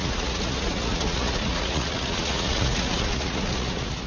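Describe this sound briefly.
Heavy cloudburst rain beating on a car's roof and windscreen, heard from inside the cabin as a dense, steady hiss with a deep rumble beneath.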